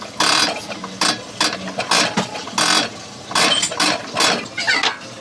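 Diesel injector nozzle from a Komatsu 3D84 engine popping on a hand-lever nozzle tester: about nine short, sharp hissing spurts of fuel spray, one per pump of the lever, irregularly spaced.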